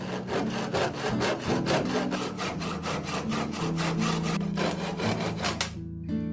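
Hand saw cutting through an old wooden axe handle just above the head, in quick, even back-and-forth strokes, about three to four a second; the sawing stops about five and a half seconds in.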